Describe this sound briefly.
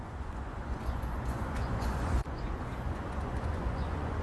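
Steady road traffic noise from busy roads, a continuous low rumble.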